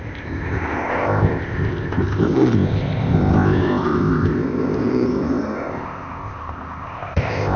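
McLaren supercar's twin-turbo V8 accelerating hard away, the revs climbing, dropping briefly at a gear change about two and a half seconds in, then climbing again through the next gear before falling away as it passes. Near the end the sound cuts suddenly to a quieter engine.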